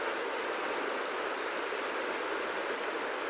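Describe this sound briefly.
Wide river flowing, a steady even rush of moving water with no breaks or changes.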